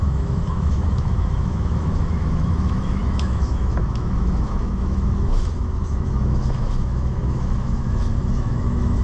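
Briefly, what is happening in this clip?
Airport shuttle driving along a city street, heard from inside.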